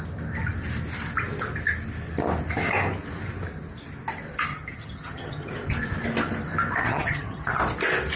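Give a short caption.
Sewage water running and splashing in a manhole, broken by irregular wet slaps and knocks as lumps of sludge are scooped out by hand.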